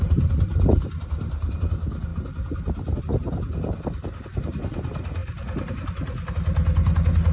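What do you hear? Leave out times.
ODES Dominator Zeus side-by-side UTV engine idling with a low, evenly pulsing hum.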